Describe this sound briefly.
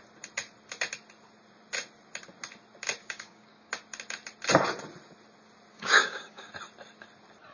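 Irregular sharp clicks and taps as a cat climbs into a fabric storage hamper. After a short silence comes a loud clatter of a glass bowl on a tiled floor as a kitten jumps at it and tips out the milk.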